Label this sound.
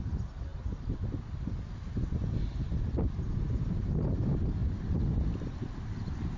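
wind noise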